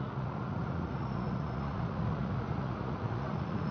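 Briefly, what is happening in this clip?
MTR M-Train electric multiple unit arriving at an underground platform and standing in the station, with a steady low hum throughout.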